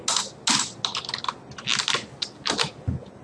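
Computer keyboard keys being pressed: an irregular run of light key clicks, a few per second.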